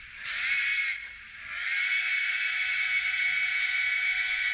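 Sound-fitted model of an ROD Baldwin 0-6-0T steam tank locomotive on a test run, its small onboard speaker playing DCC steam sounds. There is a short burst of hiss about half a second in, then a steady held note over hiss for the rest.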